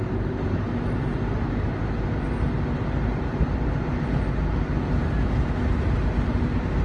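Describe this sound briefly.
Steady road rumble of a car driving, heard from inside the cabin: tyre and engine noise, deepest at the low end.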